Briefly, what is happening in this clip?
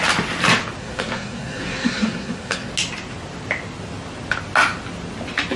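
Mouth-close eating sounds: a hard peanut-butter candy being bitten into and chewed, a run of short clicks and crunches with a small plate handled.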